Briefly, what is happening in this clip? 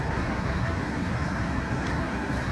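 Heavy diesel truck engines running steadily at a concrete pour: a truck-mounted concrete boom pump and the concrete mixer truck feeding it.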